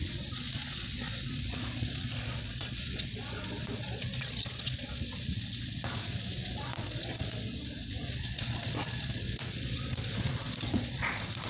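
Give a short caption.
Chicken pieces sizzling on a wire grill over a charcoal fire, a steady hiss with scattered sharp pops and crackles.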